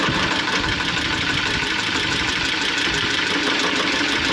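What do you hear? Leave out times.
Cordless power cutting tool cutting through the copper refrigerant suction line at the compressor.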